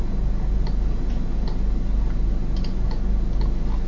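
Computer mouse clicking lightly and irregularly, about eight clicks, over a steady low electrical hum.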